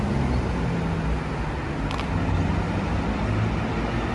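City road traffic: a steady low rumble of cars, with one short tick about one and a half seconds in.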